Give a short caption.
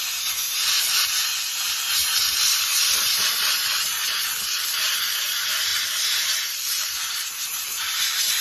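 Dry steam jetting from a Vaportech steam cleaner's wand onto an air conditioner's outdoor coil to defrost it. A continuous hiss that swells and eases a little in strength.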